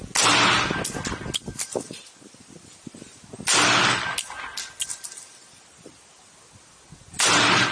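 Three shots from a Springfield Armory Saint AR-15 rifle, about three and a half seconds apart, each followed by a short echo.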